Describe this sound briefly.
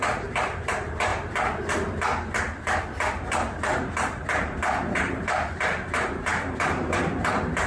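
Jump rope skipping.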